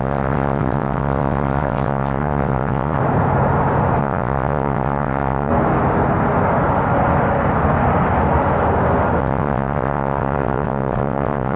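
Robinson R44 Raven helicopter heard faintly: a steady low engine-and-rotor drone under an even wash of outdoor noise, with a low hum that fades about five and a half seconds in.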